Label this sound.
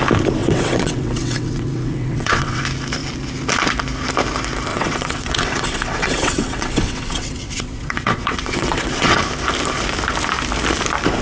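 cornstarch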